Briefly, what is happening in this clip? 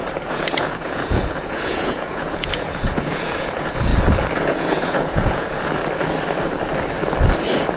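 Fat bike rolling over packed snow: the wide tyres give a steady rolling hiss, with scattered thumps and rattles as the bike goes over bumps.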